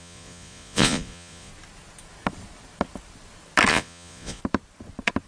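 Scattered sharp knocks and clicks: a loud knock about half a second in, a short rustling burst about three and a half seconds in, and a quick run of clicks near the end. This is handling noise from a handheld camera being carried through the house.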